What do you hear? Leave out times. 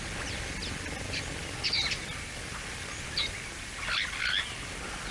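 Wild birds chirping.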